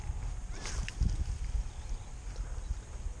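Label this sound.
waterbird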